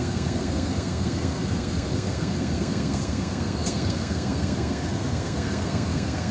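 Metrolink commuter train rolling slowly, heard from inside the passenger car: a steady low rumble of wheels and running gear, with a few brief high-pitched ticks.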